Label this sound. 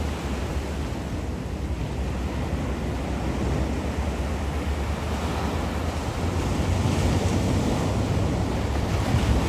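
ocean waves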